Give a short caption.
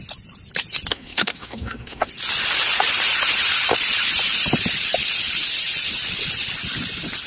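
Fish roe frying in a hot nonstick pan, with scattered light crackles.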